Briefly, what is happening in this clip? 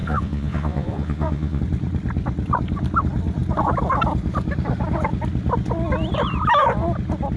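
Mixed flock of Aseel chickens and guinea fowl feeding on grain, giving scattered short calls.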